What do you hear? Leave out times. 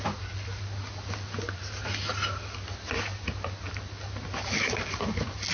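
Plastic shrink-wrap being picked at and torn off a cardboard trading-card bundle box: irregular crinkling and tearing in short bursts, with scattered clicks and knocks from handling the box.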